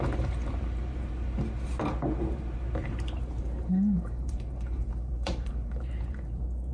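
Rice cakes dropped into a pot of thick tteokbokki sauce, then stirred with a spatula: wet splats, liquid sloshing and a few knocks against the pot. A brief low tone comes about three and a half seconds in.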